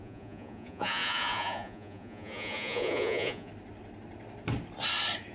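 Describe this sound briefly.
A person slurping broth from a coconut-shell bowl.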